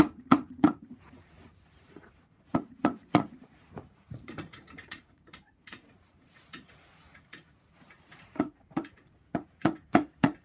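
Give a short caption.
Rubber mallet tapping a BMW N54 oil pump housing down onto its locating pins on the engine block.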